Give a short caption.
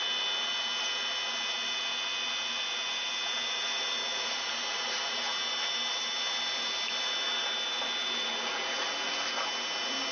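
Steady hiss with a faint, unchanging high-pitched whine, an even mechanical noise with no change in level.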